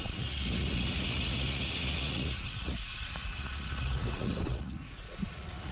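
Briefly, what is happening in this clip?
Wind buffeting the microphone of a handlebar camera on a moving road bicycle: a dense, uneven low rumble.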